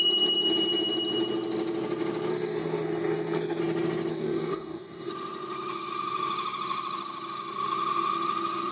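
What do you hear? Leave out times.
Metal Master MML 2870 MV benchtop lathe running steadily, its chuck spinning a short tube while the cutter faces the tube's end. Its steady whine holds throughout.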